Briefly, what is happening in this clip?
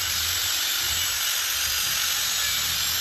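Angle grinder with a wire cup brush running continuously against a steel motorcycle exhaust muffler, scrubbing off heavy rust. Its high motor whine wavers slightly under the work.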